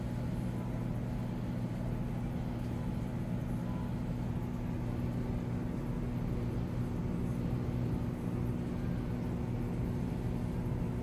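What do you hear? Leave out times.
Aquarium pump running with a steady low electrical hum and a faint hiss of bubbling water.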